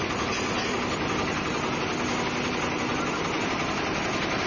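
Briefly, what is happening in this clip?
Engine of a concrete lift mixer machine running steadily, its hum even in pitch and level throughout.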